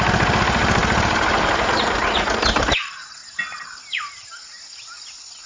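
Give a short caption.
Small DC motor driving a miniature water pump, running with a steady whirring noise, cutting off abruptly and starting up again later. Birds chirp during the quiet gap.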